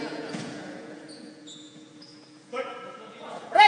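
Sneakers squeaking on a gym's basketball court during play: a few short, high squeaks in the middle, between spoken words.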